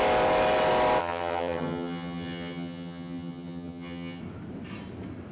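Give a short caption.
Freight locomotive's Nathan K5LLA five-chime air horn sounding very loud at close range.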